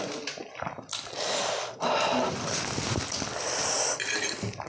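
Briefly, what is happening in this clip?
Metal fork clinking and scraping on a plate as spicy instant noodles are twirled up, with a few sharp clinks. Between them come noisy breaths of someone struggling with very hot, spicy food.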